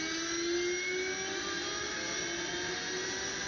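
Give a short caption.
Flow bench spinning a gear-type oil pump.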